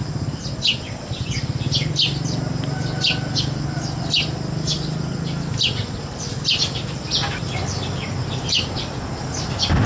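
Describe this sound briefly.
Small birds chirping outdoors: short, sharp high notes scattered irregularly throughout.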